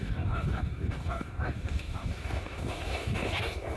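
Footsteps crunching over plowed dirt, with a low rumble of wind on the microphone. Over them a distant bird calls a run of about eight short, evenly spaced honking notes in the first two and a half seconds.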